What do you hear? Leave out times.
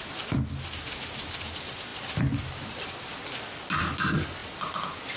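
A small brush scrubbing carbon buildup off an AR-15 bolt carrier group: rapid scratchy strokes on the metal, with a few knocks as the part is handled.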